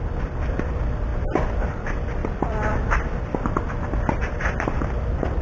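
Tennis ball being hit by rackets and bouncing during a singles rally: a few sharp pops, the loudest about a second in.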